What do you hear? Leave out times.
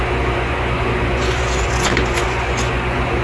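Scissors snipping paper: a few faint, short cuts.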